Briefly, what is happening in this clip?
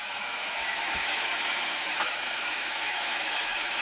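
Turning tool made from a drill bit cutting into a spinning ash bowl blank on a wood lathe: a steady hissing scrape of the cut.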